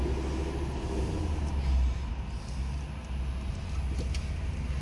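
Deep, steady V8 exhaust rumble from cars idling and rolling slowly, heard from inside a car's cabin, swelling briefly about two seconds in.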